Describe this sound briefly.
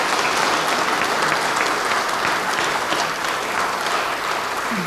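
Audience applauding. The applause breaks out suddenly a moment in and keeps on steadily.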